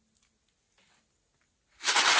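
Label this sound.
balloon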